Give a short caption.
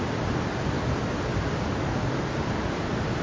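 Waterfall rushing.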